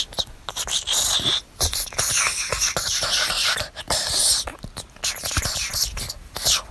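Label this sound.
whisper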